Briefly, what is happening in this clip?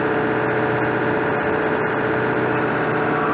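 International 4700 dump truck's diesel engine running steadily at a raised idle of about 1200 RPM, heard from inside the cab, while its air compressor builds the brake air pressure back up.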